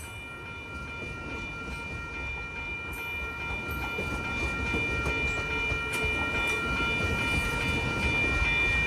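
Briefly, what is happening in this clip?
Bilevel passenger train cars rolling past close by.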